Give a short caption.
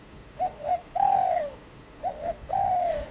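Spotted dove cooing.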